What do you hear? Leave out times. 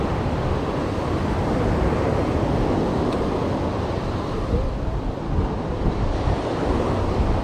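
Ocean surf washing steadily onto the beach.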